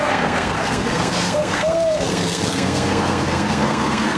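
Several Bomber-class stock cars racing around a short oval track, their engines running together in a steady drone. About two seconds in, a brief tone rises and falls.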